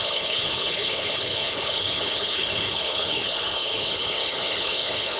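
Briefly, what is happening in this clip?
CNC router spindle running at high speed, its bit cutting letters into a wooden sheet: a steady high whine with cutting noise.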